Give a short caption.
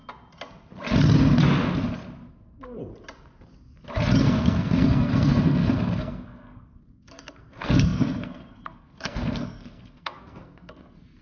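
Rebuilt Predator 212 Hemi single-cylinder engine being pull-started on its first test run after a hot cam and billet rod build.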